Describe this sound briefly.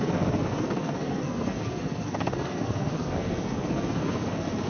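Mil Mi-17 military transport helicopter hovering close by: a loud, steady rotor beat over the continuous roar of its turbines.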